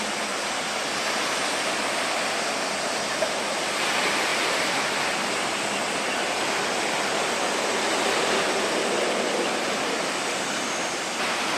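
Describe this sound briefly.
Steady rushing of choppy sea water, swelling and easing slowly in loudness.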